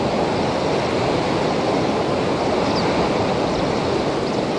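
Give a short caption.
Distant ocean surf breaking on a rocky shore below a cliff: a faint, steady wash of noise.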